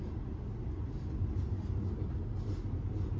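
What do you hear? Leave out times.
Cabin noise inside an LA Metro E Line light rail car running between stations: a steady low rumble of the moving train on its rails. Faint voices come through at times.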